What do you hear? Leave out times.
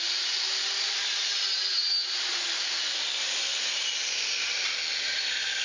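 Angle grinder with an abrasive cutting disc, running steadily while cutting through a leather sneaker and its rubber sole.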